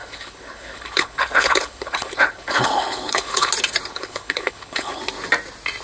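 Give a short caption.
Plastic snap latches on a washing machine's control-board casing being pried open with a screwdriver: irregular clicks, taps and scraping of plastic on plastic.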